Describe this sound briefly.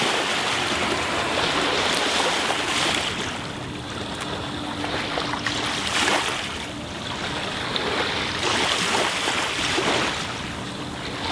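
Tracked ROV driving into shallow sea water: a steady motor whine from its drive and tracks over the wash of small waves and wind.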